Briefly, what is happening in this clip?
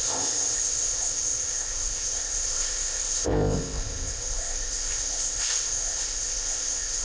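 Crickets chirping steadily.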